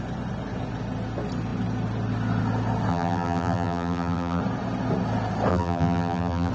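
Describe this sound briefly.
Cat hydraulic excavator's diesel engine working steadily while loading soil into a dump truck.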